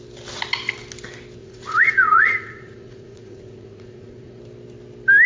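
Whistling: two quick swooping whistles, up and down twice, about one and a half seconds in. Another whistle starts near the end, rising, dipping and then held on one note.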